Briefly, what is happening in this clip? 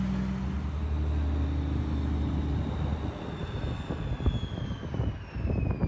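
Case IH 1455 XL tractor's six-cylinder turbo diesel running with a steady turbo whistle.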